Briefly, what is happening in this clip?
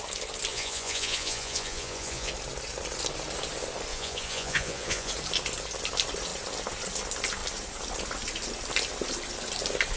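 Water trickling and splashing at a village spring water point, with many small drips and splashes over a steady run of water.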